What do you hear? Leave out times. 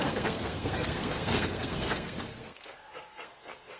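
Train wheels clattering over the rails with an intermittent high squeal.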